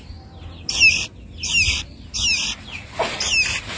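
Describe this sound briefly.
A fledgling songbird calling: more than a dozen short, high chirps that sweep downward, in two runs.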